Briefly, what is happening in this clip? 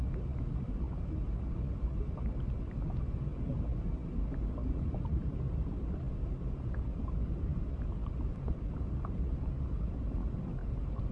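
Underwater ambience: a steady low rumble with faint scattered ticks over it.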